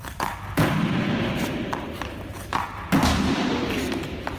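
Two ice hockey shots: each a light click of the stick on the puck, then about half a second later a loud thud as the puck strikes at the far end, echoing through the ice arena.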